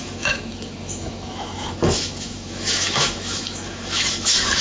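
Silicone spatula scooping a soft butter-and-sugar filling and spreading it over a graham cracker crust in a foil pan: a few faint knocks, the sharpest about two seconds in, then soft scraping near the end.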